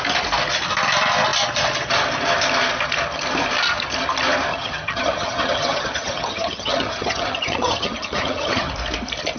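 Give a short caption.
Bone broth sloshing and splashing in a bowl as a dog drinks from it.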